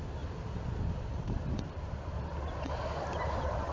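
Steady, low outdoor rumble with no distinct event standing out.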